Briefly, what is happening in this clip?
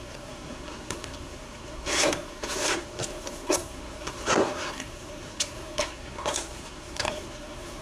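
Close-miked eating and handling of whole boiled shrimp: scattered clicks and crackles of shells.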